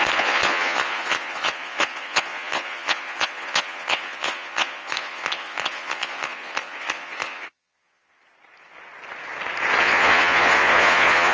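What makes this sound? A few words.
applause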